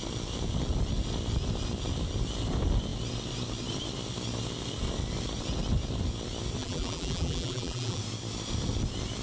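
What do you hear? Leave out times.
Homemade quadcopter's four electric motors and propellers buzzing steadily in flight, heard from a phone strapped to its frame.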